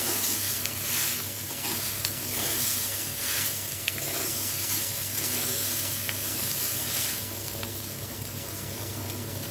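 Steel spatula stirring and scraping diced potatoes and drumstick flowers in a metal kadai, over steady frying sizzle, in strokes about once a second. The stirring stops about seven and a half seconds in, leaving only the sizzle.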